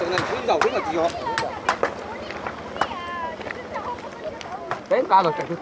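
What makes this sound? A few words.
stones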